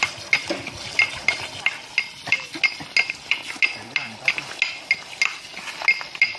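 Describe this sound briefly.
A wood fire burning.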